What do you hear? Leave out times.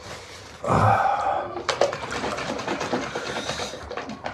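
Someone eating noodles: slurping and chewing.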